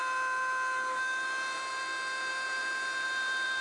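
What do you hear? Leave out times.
Dremel rotary tool on a Stepcraft CNC machine running at high speed with a steady high whine.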